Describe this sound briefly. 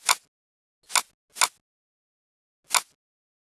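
Computer mouse clicks.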